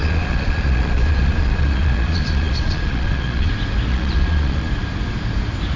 Fuxinggang Station, Beitou - Hot evening
Seat beside the MRT Stations, Sony PCM D50 + Soundman OKM II
台北市 (Taipei City), 中華民國